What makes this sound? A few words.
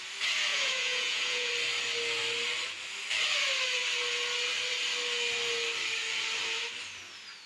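power drill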